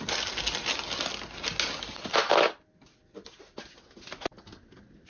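Crinkling, rustling handling noise, like plastic or paper being crumpled, ending in two sharp knocks, then quiet with a few faint clicks.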